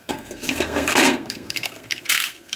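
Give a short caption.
Irregular bursts of rustling, crinkling and hard plastic clicking as a diecast Matchbox toy truck is forced out of its packaging by hand.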